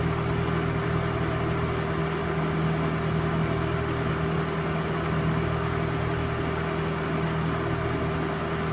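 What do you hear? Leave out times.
Film projector running: a steady motor hum and whir with no change.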